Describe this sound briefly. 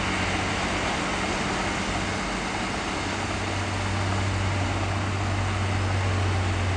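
Diesel engines of heavy earthmoving machines (bulldozer and dump truck) running at work: a loud, deep, steady engine drone whose pitch steps up and down.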